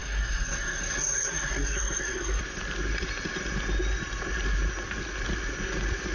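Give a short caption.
Mountain bike rolling along a dirt singletrack: a steady rumble of tyres on dirt and wind on the microphone.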